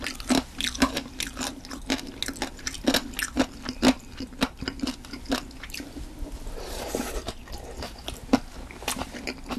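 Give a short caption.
Close-miked chewing of stir-fried pork cartilage: a dense, continuous stream of sharp crunches as the gristle is bitten through and chewed.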